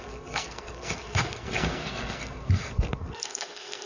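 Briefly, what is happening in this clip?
Clear plastic cling wrap being pulled from its roll, torn and crinkled as it is stretched over a plastic tub.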